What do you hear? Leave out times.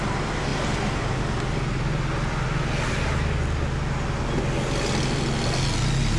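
Car engine running and road noise heard from inside the car while driving, with other traffic passing.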